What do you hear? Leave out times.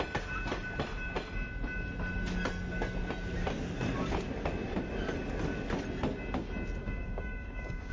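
Steam-hauled passenger train rolling past over a grade crossing: a steady rumble with many sharp wheel clicks as the cars pass.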